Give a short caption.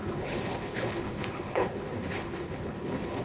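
Hands kneading fresh chhena (homemade paneer) with flour on a plate, with about four short knocks as the dough is pressed down, over a faint steady hum.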